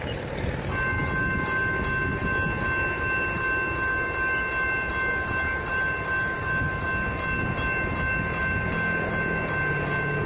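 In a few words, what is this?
crossing bell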